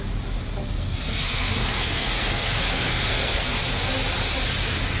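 Apple cider poured into a hot sauté pan of seared chicken breasts, sizzling with a steady hiss that starts about a second in as the liquid deglazes the pan.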